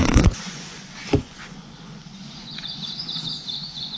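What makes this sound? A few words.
bird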